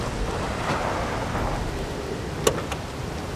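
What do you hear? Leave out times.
A car pulling up, its engine and tyres a steady rumble that eases down.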